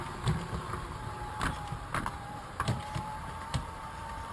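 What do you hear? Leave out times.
Large-scale model train running on a shelf-mounted track, heard from on board.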